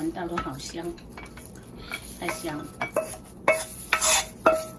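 Wooden spatula scraping stir-fry out of a nonstick wok onto a plate, with a series of sharp knocks, several near the end ringing briefly.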